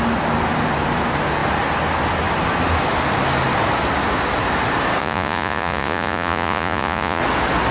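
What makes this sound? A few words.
traffic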